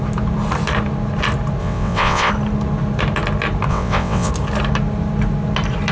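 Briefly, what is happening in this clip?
ELNA 680 µF 35 V aluminium electrolytic capacitors being sorted by hand, their metal cans clicking against each other and tapping down onto the desk one by one in an irregular patter, with a few louder clacks.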